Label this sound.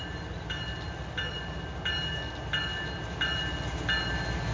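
locomotive bell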